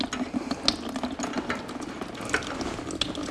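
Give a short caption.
Small metallic clicks and taps of an open-ended spanner working a fuel-line union under an old stationary engine's carburettor, over a faint trickle of liquid.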